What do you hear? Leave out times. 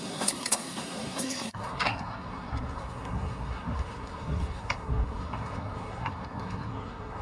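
Hand wrench tightening bolts on the excavator's hydraulic filter housing: scattered metallic clicks and clinks of the tool on the bolt heads.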